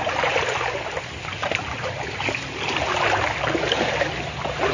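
River water flowing, a steady babble with many small splashing ticks.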